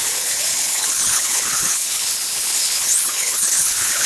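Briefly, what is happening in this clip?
Benchtop table saw running and ripping a wooden board along the fence. A loud, steady whine whose pitch sags and recovers several times as the blade takes the load.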